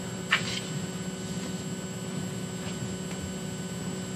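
Steady electrical mains hum with faint room noise, and one brief sharp sound about half a second in.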